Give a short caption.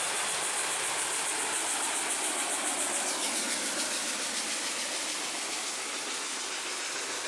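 Reading 4-8-4 steam locomotive No. 2102 blowing its steam whistle for a grade crossing over the hiss of steam.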